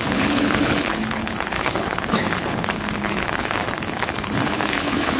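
Steady rain pattering on the wet ground and rails, with many small drop ticks close by.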